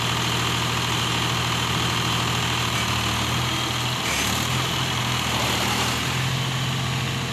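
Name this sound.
tractor engine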